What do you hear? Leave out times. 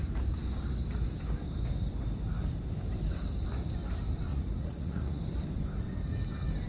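Outdoor summer ambience: a steady high-pitched insect drone, with scattered faint bird chirps over a low steady rumble.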